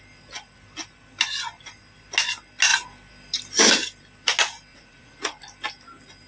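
A metal spoon clicking and scraping against a bowl while eating, in short irregular taps, with a longer, louder sound a little after three and a half seconds in.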